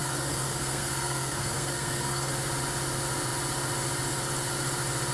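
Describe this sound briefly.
Fadal CNC machining center running.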